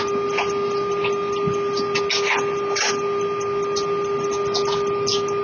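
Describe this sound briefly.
Antique 1744 English pocket watch movement ticking with quick, even beats, over a steady hum. A few louder, irregular clicks stand out.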